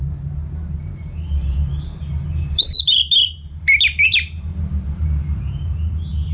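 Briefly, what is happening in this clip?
Orange-headed thrush singing.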